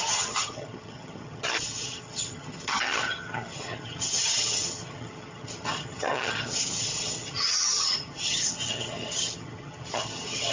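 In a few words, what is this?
breathing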